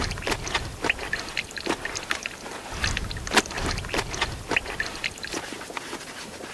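Gloved hands working inside a rock-lined pond: scattered small clicks, knocks and rustles as stones are touched and a wet cloth is pulled out, with a couple of sharper knocks just after the start and just before three and a half seconds in.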